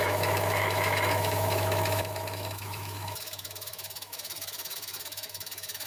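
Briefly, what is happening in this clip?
Drill press spinning an abrasive cut-off disc, mounted on a bolt in its chuck, grinding a nail nick into a knife blade held in a wooden jig.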